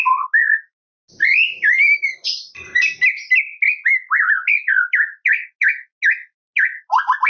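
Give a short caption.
White-rumped shama singing a varied run of phrases: clear whistled notes and slurs mixed with fast, dry rattling trills, with short pauses between phrases.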